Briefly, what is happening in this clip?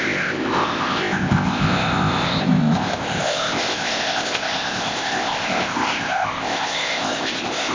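Several off-road dirt-bike engines revving up and down at once, the pitch rising and falling over and over as riders work their bikes over a tyre obstacle, with voices mixed in.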